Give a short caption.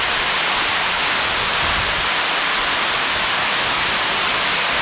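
Fast-flowing water rushing steadily with a strong current.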